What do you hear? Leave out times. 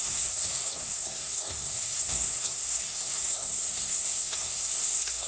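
Chunks of beef sizzling steadily as they stir-fry in a pot over low heat, with the occasional scrape and tap of a utensil against the pot as the meat is stirred.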